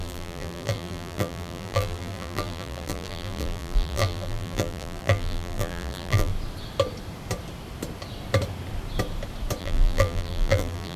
Große Ackerhosgasse, Altstadt, Erfurt, Deutschland - Drain Percussion
Prominent are the percussive sounds occurring in a drain pipe, birds & cars make up the background of this soundscape on an early Sunday morning in Erfurt.
Deutschland, Europe